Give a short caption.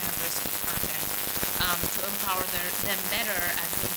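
A person talking faintly, half buried under a continuous dense crackle of noise in the recording.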